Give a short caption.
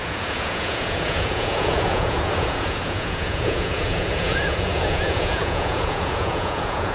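Ocean surf breaking on a sandy beach, a steady wash of waves that swells louder and eases off as each set rolls in.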